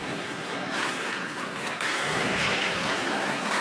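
Ice hockey play on a rink: skates scraping the ice, with a few knocks from sticks and puck against the boards.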